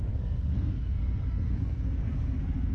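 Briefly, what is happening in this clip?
Harley-Davidson motorcycle engines rumbling at low speed in a slow-moving group.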